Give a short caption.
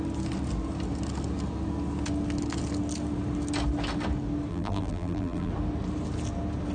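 Kobelco excavator's diesel engine and hydraulics running steadily under load, heard from inside the cab with a steady whine over the rumble. Scattered sharp cracks and knocks come as the bucket digs and tears roots out of the ground.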